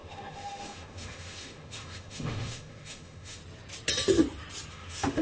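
A few knocks and clatters of a small spice bowl and a plastic mixing bowl being handled, with a soft thump about two and a half seconds in and the loudest knocks about four seconds in.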